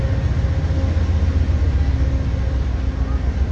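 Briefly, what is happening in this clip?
Steady loud low rumble of a train standing at a station platform, with people's voices in the background.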